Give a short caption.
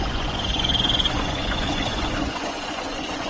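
Night insects chirping.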